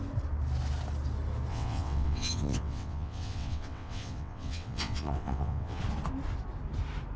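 Scattered metallic clicks and knocks from hand work with tools on the underside of a van near the gearbox, several close together in the middle, over a steady low hum.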